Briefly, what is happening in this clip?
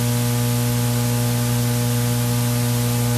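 Steady electrical mains hum with a faint hiss: line noise on the broadcast commentary audio feed.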